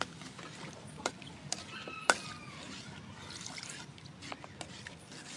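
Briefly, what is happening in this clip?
Metal ladle clacking and scraping against a wok as a sauce is stirred: a handful of sharp clacks.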